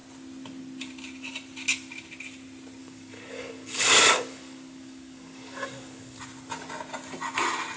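Light handling noise of wires and a soldering iron at a workbench during soldering: small taps and rustles over a steady low hum, with a short hiss about four seconds in and a softer one near the end.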